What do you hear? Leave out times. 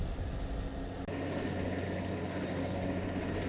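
Kubota DC-70 Plus combine harvester running steadily as it works through standing rice.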